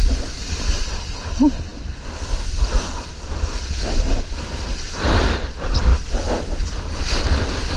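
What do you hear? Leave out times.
Whitewater foam rushing and splashing around a surfboard, with wind buffeting the microphone in a low rumble.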